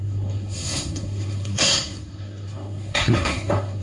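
Kitchen utensil and container sounds: one sharp clink a little under two seconds in, then a few lighter knocks near the end, as a salt container is handled over a cooking pot and set back on the worktop. A low steady hum runs underneath.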